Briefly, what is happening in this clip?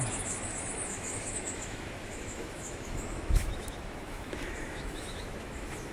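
Songbirds chirping in short high calls over the steady rush of a river flowing in the forest below, with a few low footstep thumps.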